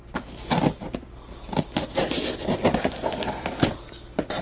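Hands handling a cardboard shipping box: scattered taps, knocks and scrapes on the cardboard, with crackling of packing tape or plastic wrap.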